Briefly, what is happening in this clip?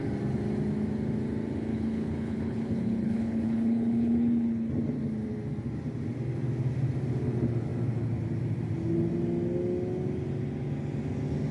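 Car engine heard from inside the cabin while driving, its note rising and falling through the gears.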